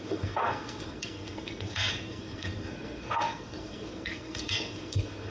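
Batteries being loaded into a toy lightsaber's battery compartment: several separate small clicks and clinks of the batteries knocking against and seating in the holder, the loudest about one and a half seconds in.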